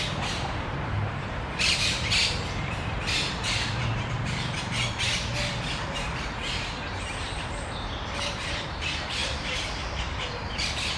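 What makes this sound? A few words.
bird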